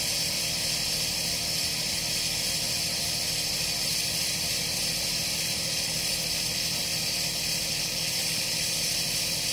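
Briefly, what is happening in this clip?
Diesel engine of an excavator-mounted piling rig running steadily, a constant machine drone with a strong steady hiss over it and no hammer strikes.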